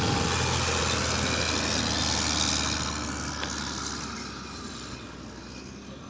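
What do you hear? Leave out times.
Diesel tractor towing a tandem-axle slurry tanker drives past on a farm track.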